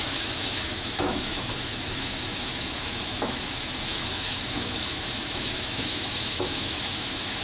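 Pork curry with roselle leaves sizzling steadily in a pot, with three short sharp clicks.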